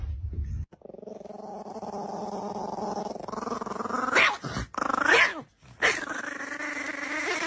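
Chihuahua puppy growling steadily, breaking off for three short high yaps in the middle of the growl.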